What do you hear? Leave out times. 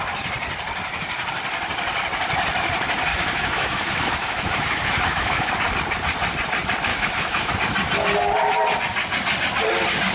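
Steam locomotives working hard past at close range: fast exhaust chuffs and hissing steam.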